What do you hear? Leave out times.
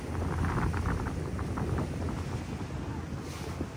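Motorboat running on open water.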